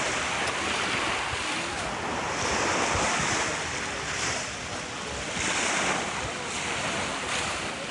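Small waves washing onto a sandy beach, swelling and fading every few seconds, with wind buffeting the microphone.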